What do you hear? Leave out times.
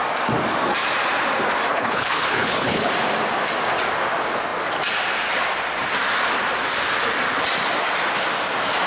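Ice hockey game play: a steady scraping hiss of skates on the ice that swells and fades.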